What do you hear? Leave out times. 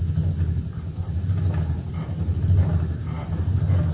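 Wooden treadle spinning wheel turning steadily while fibre is spun.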